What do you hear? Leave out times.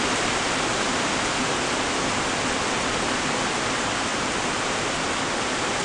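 Light rain falling steadily: an even, continuous hiss of many raindrops, with one brief sharp tick late on.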